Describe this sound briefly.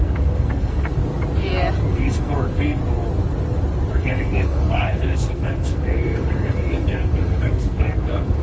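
Steady low road and engine rumble inside a vehicle's cab cruising at highway speed, with scattered faint short sounds above it.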